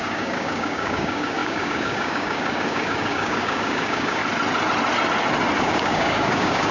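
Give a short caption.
A motor vehicle engine running steadily with a faint whine, slowly growing louder.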